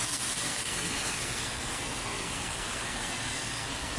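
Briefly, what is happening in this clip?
Traffic on a wet road in the rain.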